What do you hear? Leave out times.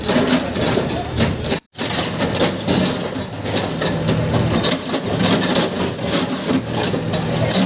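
JCB backhoe loader breaking down a brick-and-concrete shop front with its bucket: irregular knocks and crashes of masonry and falling rubble over the machine's diesel engine running.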